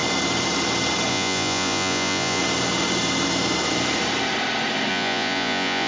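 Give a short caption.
Metal lathe running steadily.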